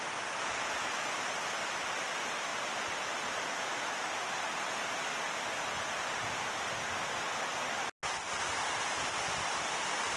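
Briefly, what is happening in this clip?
Waterfall rushing steadily as water cascades over stepped rock slabs.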